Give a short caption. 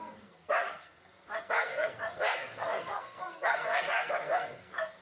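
Small dog barking at a hovering drone in repeated quick bouts.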